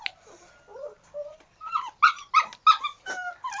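A dog whining and whimpering in a series of short, high-pitched calls, with a quicker run of sharper yelps about two seconds in.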